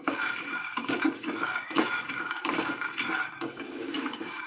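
Raw peanuts being stirred with a wooden spatula in a dry nonstick frying pan, rattling and scraping against the pan in quick, irregular strokes as they roast.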